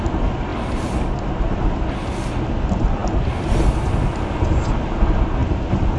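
Steady road and wind noise of a car driving at highway speed, heard inside the cabin through a dashcam microphone, with a few faint ticks.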